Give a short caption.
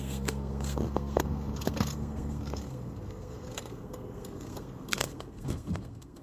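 Car engine running, heard from inside the cabin as a steady low hum, with scattered clicks and rattles.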